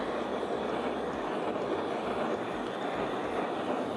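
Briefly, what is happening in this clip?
Butane kitchen torch burning with a steady rushing hiss as its blue flame sears the outside of a raw tuna block.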